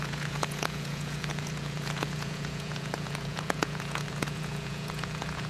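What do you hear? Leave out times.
An engine running steadily.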